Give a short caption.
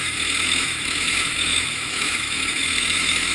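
Go-kart engine running hard close up from the moving kart, its note rising and falling with the throttle.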